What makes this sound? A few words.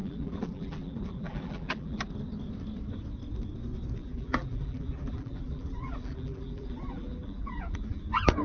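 puppy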